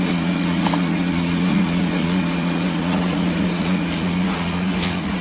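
Steady low electric hum of barn machinery, with a few faint clicks.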